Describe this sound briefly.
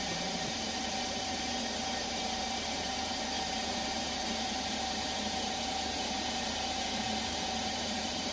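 Small CNC lathe running, its spindle turning as the tool cuts a profile on a plastic bar: a steady machine hum with a constant high whine.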